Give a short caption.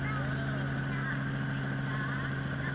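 Robinson R44 helicopter heard from inside its cabin: the steady low drone of its piston engine and rotors, holding an even pitch throughout.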